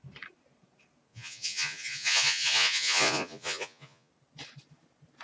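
Foil trading-card pack wrapper being torn open: crinkling and tearing for about two seconds, then a few faint ticks.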